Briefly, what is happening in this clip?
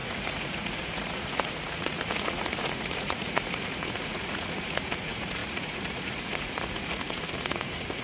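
Steady rain falling on a surface, with individual drops ticking now and then.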